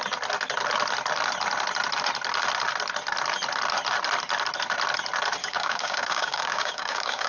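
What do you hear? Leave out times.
Home-built foot-treadle wood lathe running at speed, its wooden gears meshing in a dense, continuous clatter of fine clicks.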